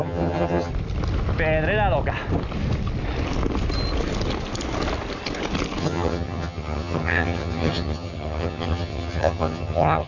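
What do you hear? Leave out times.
Wind rushing over the microphone and the rumble of a mountain bike's tyres rolling over a loose, stony trail while riding downhill.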